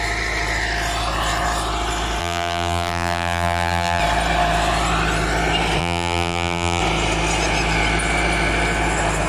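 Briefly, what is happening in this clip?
Diesel tractor engine running steadily under load as it pulls a tillage implement over the field, with a deep hum and a held higher tone.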